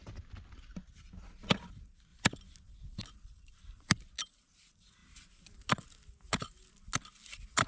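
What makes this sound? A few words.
knocks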